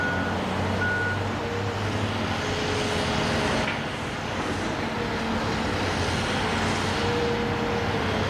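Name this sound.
backup alarm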